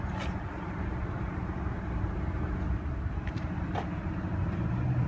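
Steady low background rumble with a faint low hum, and a few faint clicks.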